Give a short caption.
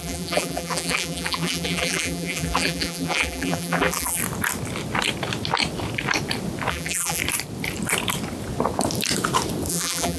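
Close-miked crunching and chewing of crisp croffle, croissant dough baked in a waffle iron: a constant run of sharp crackles from the crust as it is bitten and chewed, thickening into denser bursts of crunching a few times.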